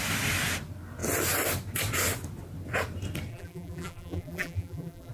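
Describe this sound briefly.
A person slurping ramen noodles off chopsticks.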